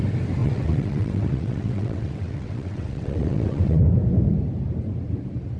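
Thunder rumbling through a heavy rainstorm, over a steady hiss of rain. The rumble swells to its loudest about four seconds in.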